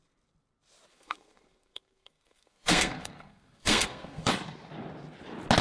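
Duck hunters' shotguns firing a volley of four or five blasts in about three seconds, from more than one gun, after a quiet start.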